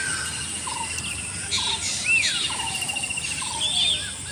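Wild birds calling over and over in short arching chirps, over a steady high insect buzz.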